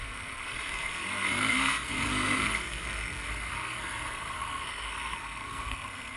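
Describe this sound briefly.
Yamaha dirt bike engine running under load over a rough dirt trail, with wind hiss on the microphone.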